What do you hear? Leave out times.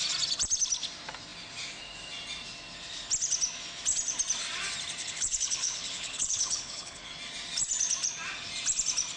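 Baby macaw chicks giving food-begging calls.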